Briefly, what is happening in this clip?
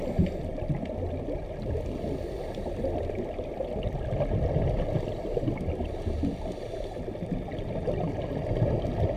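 Muffled underwater rush picked up through a camera housing on a scuba dive.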